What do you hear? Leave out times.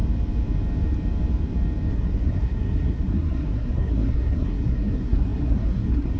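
Boeing 737-800's CFM56-7B jet engines at takeoff thrust, heard from inside the cabin: a loud, steady rumble with a layer of steady whining tones through the takeoff roll.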